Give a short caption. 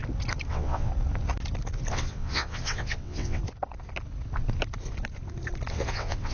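Close-miked ASMR eating of juicy fresh fruit: biting and chewing with many crisp clicks and wet mouth sounds.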